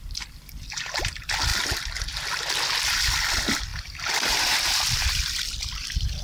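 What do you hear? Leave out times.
Bare feet sloshing and splashing through shallow, muddy pond water in uneven steps.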